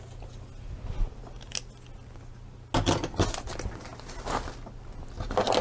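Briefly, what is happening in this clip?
Clear plastic bag around a plastic blister tray of parts being cut open and handled as the tray is pulled out.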